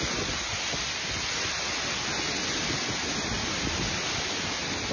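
Hurricane wind and rain in a steady rush, with wind buffeting the phone's microphone. A short thump sounds near the end.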